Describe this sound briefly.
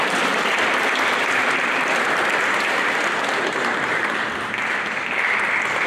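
Audience applauding steadily.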